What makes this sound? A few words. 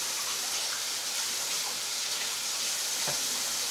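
water tap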